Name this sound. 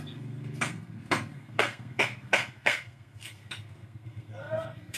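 knocking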